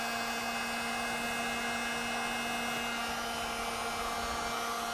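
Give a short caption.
Handheld electric heat gun switched on.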